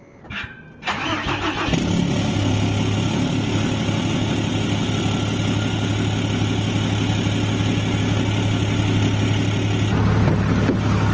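Cummins turbo-diesel in a Dodge Ram pickup cold-starting after sitting for days in the cold: it cranks briefly about a second in, catches, and settles into a steady, loud idle, heard at the exhaust tip.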